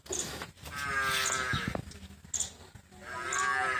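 Cow mooing twice, each call a long drawn-out low moo of over a second.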